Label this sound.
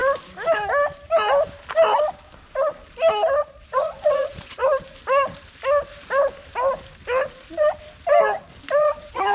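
dogs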